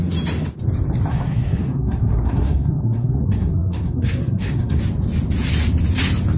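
A wooden house door being handled and pulled shut: a few short knocks and clicks over a steady low rumble.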